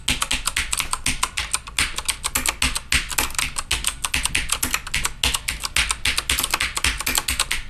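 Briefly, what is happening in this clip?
Fast typing on a MaxKeyboard Nighthawk Z-104 mechanical keyboard with clicky Cherry MX Blue switches, a dense run of sharp keystroke clicks.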